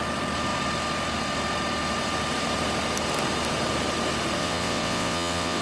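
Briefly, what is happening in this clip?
Fire trucks' diesel engines running steadily.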